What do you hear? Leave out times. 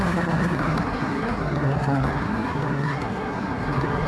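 Wind rushing over the onboard camera of an Art-Tech Cessna 182 RC plane in flight, with the electric motor and propeller whine stepping down in pitch as the throttle is eased back.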